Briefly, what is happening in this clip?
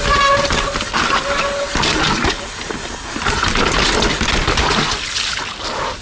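Mountain bike descending a very rough, rocky trail: a dense, uneven clatter of knocks and rattles from the bike and tyres hitting rocks and roots, over the rush of the tyres on dirt.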